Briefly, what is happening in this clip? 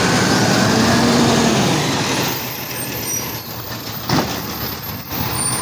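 Automated side-loader garbage truck running as its hydraulic arm lifts and dumps a cart.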